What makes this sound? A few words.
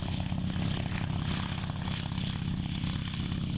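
airplane engine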